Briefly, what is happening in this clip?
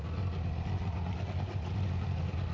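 Fuel-injected outboard motor running steadily at low speed.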